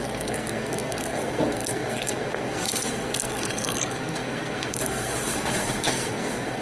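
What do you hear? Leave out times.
Close-miked eating sounds: wet chewing and smacking while eating BBQ rib meat, macaroni and cheese and corn, with scattered sharp clicks over a steady low hum.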